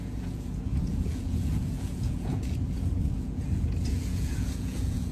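A steady low rumble that grows a little louder and more uneven about half a second in, with a few faint clicks on top.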